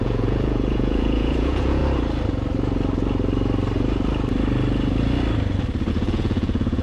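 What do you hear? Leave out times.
Yamaha XT 600's single-cylinder four-stroke engine running steadily at an even speed.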